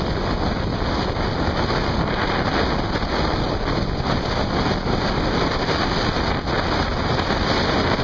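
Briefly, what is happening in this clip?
Steady, loud wind noise buffeting the microphone of a camera on a moving vehicle, with vehicle and road noise mixed in underneath.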